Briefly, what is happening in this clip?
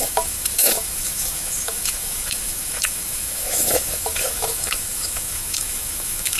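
A spoon tapping and scraping in a metal camp pot while a man eats from it, with quiet chewing; scattered small clicks.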